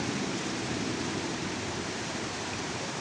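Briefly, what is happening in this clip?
Heavy rain pouring onto a flooded street: a steady rushing hiss of rain and running water.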